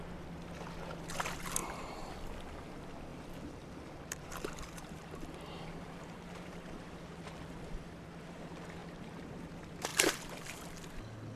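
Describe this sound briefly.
A steady motor hum on a small boat with water sloshing and trickling around it, broken by a few sharp knocks.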